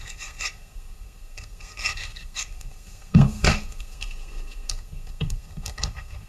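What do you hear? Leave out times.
Scale-modelling hand work on a bench: light scratching and scraping with scattered small clicks of tools and styrene parts being handled, over a faint low hum.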